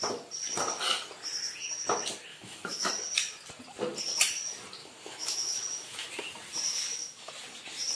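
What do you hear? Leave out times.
Close-miked eating sounds: chewing, lip-smacking and fingers working rice and curry, in irregular clicks and smacks.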